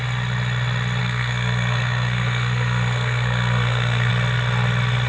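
New Holland TT55 tractor's diesel engine running steadily under load as it pulls a rotary tiller through the soil, growing a little louder as it comes closer.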